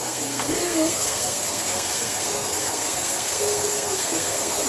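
Water running steadily from the tap into a bathtub, an even rushing hiss.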